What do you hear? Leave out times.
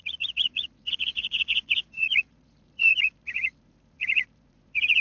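Small songbird chirping.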